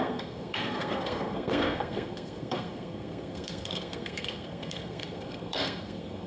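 Knocks and clatter of kitchen utensils on a countertop: a knife tapping a cutting board as a stick of butter is cut, about six sharp knocks with fainter ticks between them.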